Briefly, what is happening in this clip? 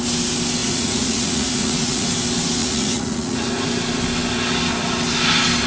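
Airbrush spraying chrome paint.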